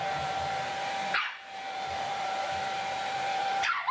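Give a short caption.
A hair dryer blowing steadily while a puppy barks and yaps at it several times.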